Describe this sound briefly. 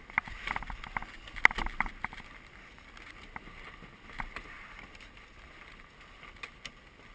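Water rushing and splashing along a Melges 17 sailboat's hull under sail.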